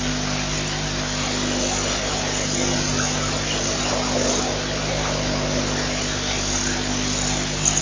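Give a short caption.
A steady low hum with hiss throughout.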